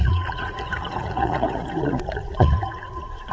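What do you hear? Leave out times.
Underwater sound of scuba divers breathing through their regulators: a rushing, gurgling bubble noise from exhaled air, broken by a few sudden low thumps, with a faint steady high whine coming and going.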